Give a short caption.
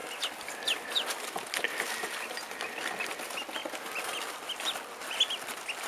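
A brood of newly hatched ducklings peeping continually: many short, high calls overlapping, with a couple of soft knocks.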